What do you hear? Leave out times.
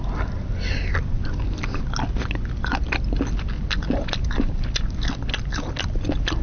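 Close-miked chewing of grilled squid.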